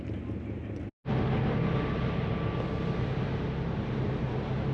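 Steady engine drone of a sportfishing boat under way, with a low hum and a hiss of wind and water over it. It drops out briefly about a second in, then comes back louder.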